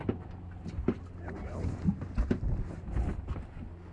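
Boat engine idling with a steady low hum, with scattered knocks and clicks over it.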